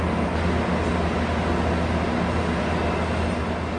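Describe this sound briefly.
A freight train's diesel-electric locomotive, running mid-train, passing close by with the wheels of double-stack container well cars rumbling on the rails. Under the rumble is a steady low engine drone.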